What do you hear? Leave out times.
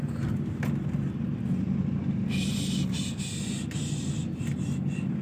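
Car driving on a winding mountain road, with steady engine and road rumble.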